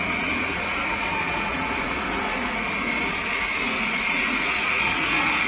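Two-spindle CNC wood lathe turning beechwood with carbide cutters. A steady high whine runs over the continuous hiss of the cutters peeling off shavings.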